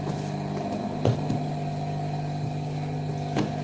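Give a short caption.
Industrial sewing machine's motor humming steadily during machine embroidery.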